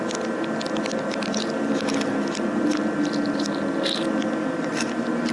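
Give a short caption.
Ice cubes clinking and tapping in a drinking glass, a scatter of small clicks over a steady low hum.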